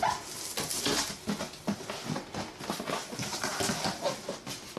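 Cardboard monitor box being opened by hand: the lid and flaps scraping, rustling and knocking in an irregular run of short noises.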